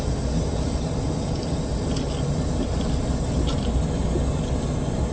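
Portable air conditioner running with a steady hum, with a few faint clicks about two and three and a half seconds in.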